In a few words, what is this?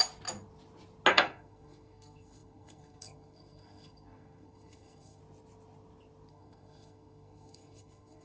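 pepper grinder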